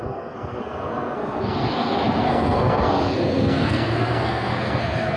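A motor's drone that grows steadily louder over the first few seconds and then holds, as an engine approaches.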